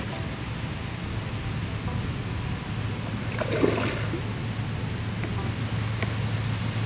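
Steady outdoor background noise, an even hiss, with a short faint sound about three and a half seconds in and a few small clicks.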